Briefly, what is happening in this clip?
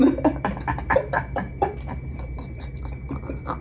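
People laughing hard.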